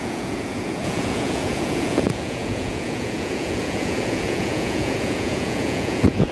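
Fast, swollen river rushing over rocks in a steady roar of water, with a couple of brief knocks, one about one and a half seconds in and one near the end.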